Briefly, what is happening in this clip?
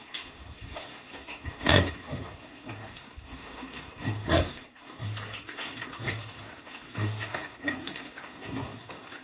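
Young pigs grunting as they feed.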